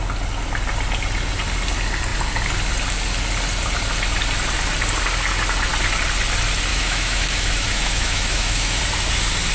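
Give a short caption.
Stuffed sweet pastries (puriyan) deep-frying in hot oil in a pan.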